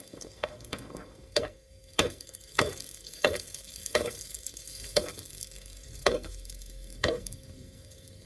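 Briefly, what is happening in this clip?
Sfenj dough sizzling as it deep-fries in hot oil in a frying pan.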